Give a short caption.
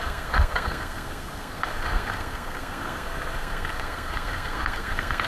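Bicycle rolling fast along a dirt forest trail.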